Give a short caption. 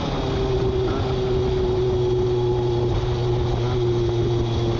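Small moped engine running under way.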